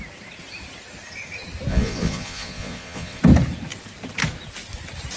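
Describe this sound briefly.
A small rowing boat being heaved up onto its edge off a wooden pallet: faint shuffling bumps.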